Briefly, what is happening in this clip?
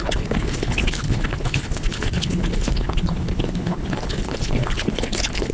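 Close-miked eating sounds: a person chewing, with irregular wet mouth clicks and smacks, a few louder than the rest.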